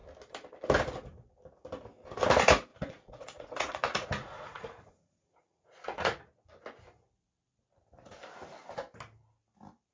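Cardboard toy box being opened and its clear plastic packaging tray slid out and handled: crinkling plastic, cardboard scraping and sharp taps in short, irregular bursts with quiet gaps.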